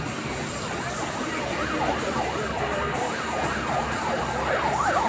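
A yelping siren, its pitch sweeping quickly up and down about four times a second, starting faintly and growing louder toward the end.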